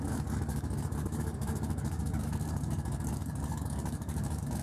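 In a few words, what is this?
car engine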